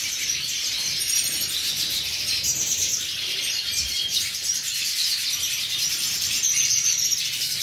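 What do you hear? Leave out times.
A flock of captive siskins chirping and twittering together, a constant overlapping chatter of high chirps and trills with no pauses.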